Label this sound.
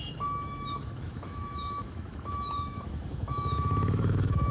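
level crossing alarm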